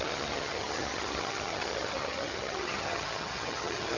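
Steady rushing room noise with faint voices underneath. A low hum comes in about three seconds in.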